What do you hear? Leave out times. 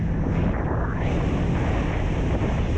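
Jet ski running on the water with heavy wind buffeting on the microphone and a string of short slaps of spray and hull on the waves.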